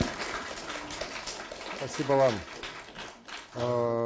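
Audience applause, a dense patter of clapping that gradually thins out, with a man's brief speech over it partway through and again near the end.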